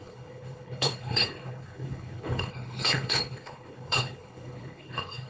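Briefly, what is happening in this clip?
Metal spoon and fork clinking and scraping against a stainless steel serving tray as food is scooped.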